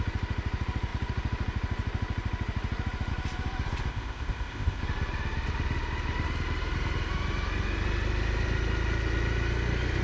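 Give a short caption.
Honda CRF250L's single-cylinder four-stroke engine running as the motorcycle is ridden.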